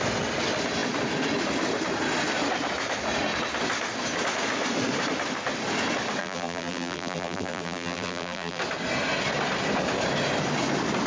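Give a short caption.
Diesel freight train's air horn sounding the grade-crossing signal.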